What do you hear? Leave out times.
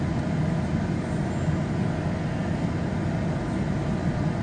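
Steady low rumble of a gas stove burner with water boiling in the pan beneath a plate of okra set over it to steam. A few faint clicks of plastic tongs against the plate.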